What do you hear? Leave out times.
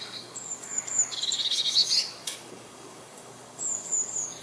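Blue tit singing.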